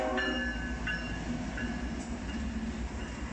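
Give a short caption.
Freight train passing close by with a steady low rumble.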